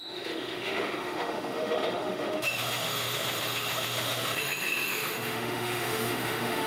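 A drill press boring into thick laminated plywood, then, from about two and a half seconds in, a bandsaw running with a steady hum and high whine as its blade cuts through the plywood block.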